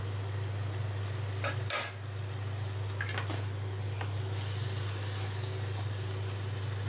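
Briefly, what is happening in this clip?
Chicken and masala frying in a steel kadai, sizzling steadily while a wooden spatula stirs and scrapes through it.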